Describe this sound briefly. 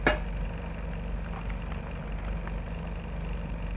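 A steady low hum with scattered sharp clicks and knocks.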